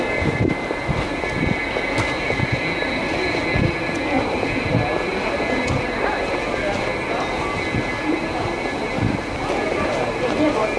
Soundscapes > Indoors
Rail Station Ambiance
Old recording, made probably with phone, during one of my 2015's walks around Gdynia. #0:37 Train horn #1:30 Station hall
rail, station, ambiance